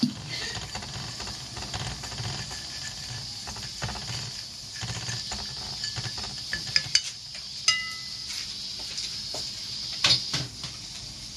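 Wooden chopsticks stirring sauce on a ceramic plate: repeated light clicks, taps and scrapes against the plate, with one brief squeak about seven and a half seconds in.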